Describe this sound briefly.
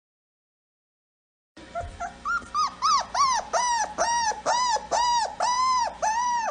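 A recording of a puppy crying, played back.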